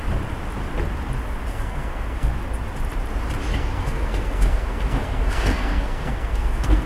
Vohwinkel-Mitte, Wuppertal, Deutschland - Schwebebahn Station Vohwinkel
Waiting in the station on the next train. Train is turning around in the station.
Nordrhein-Westfalen, Deutschland, European Union, 11 July 2013, 07:39